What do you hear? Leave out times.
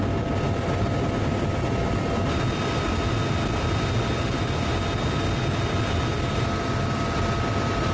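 Cabin noise of a UH-1Y Venom helicopter in flight.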